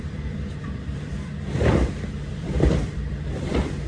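A quilted comforter being flapped out over a bed: three quick whooshes of fabric about a second apart, over a steady low hum.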